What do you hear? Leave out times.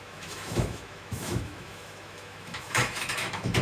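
A metal spoon scraping and knocking against a glass jug as a crumb mixture is scooped out.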